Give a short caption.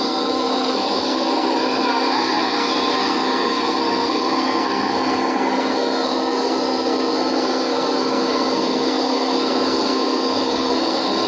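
Full-feed combine harvester running steadily with its unloading auger turning, a constant engine-and-machinery drone carrying several steady whining tones.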